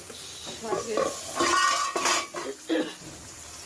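Kitchen pans and utensils clattering, with a few knocks and a short ringing clang of metal in the middle, as a wooden spatula stirs a steaming pan of cooking lentils and greens; under it runs a steady sizzle of frying.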